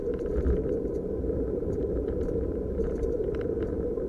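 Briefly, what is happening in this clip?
Suzuki Jimny JB23's road and engine noise heard from inside the cabin while driving at a steady speed: a constant low rumble with light rattles and ticks from loose items and trim scattered throughout.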